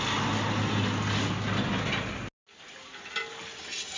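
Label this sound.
frying oil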